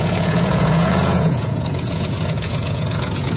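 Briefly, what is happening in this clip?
Chrysler 440 big-block V8 in a Model A rat rod running at low speed as the car creeps up ramps onto a trailer.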